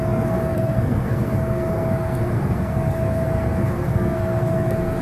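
Inside an MTR M-Train car standing at the platform with its doors open: the steady hum of the stationary train's onboard equipment over a low rumble, with two steady tones held throughout.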